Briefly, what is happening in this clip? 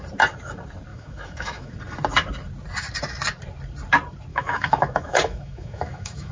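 Handling noise from threading an electric power cord through the back of a wooden clock case: irregular clicks, taps and light knocks as the cord and case are moved.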